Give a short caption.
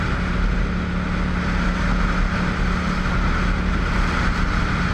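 Motorcycle engine running at a steady cruising speed, with a constant rush of wind over a helmet-mounted camera.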